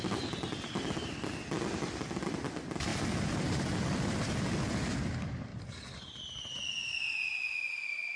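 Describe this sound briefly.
Night mascletà fireworks barrage: a dense, continuous rumble of bangs and crackling.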